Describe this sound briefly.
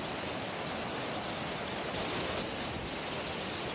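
Jungle river rapids and a small waterfall, a loud steady rush of water.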